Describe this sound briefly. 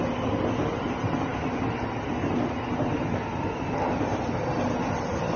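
E231-series electric commuter train running, heard from the driver's cab: steady rail running noise with a sustained whine throughout. The audio carries an added echo effect.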